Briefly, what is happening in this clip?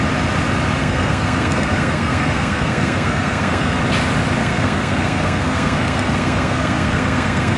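Large truck crane's diesel engine running steadily at a constant speed, a low even drone.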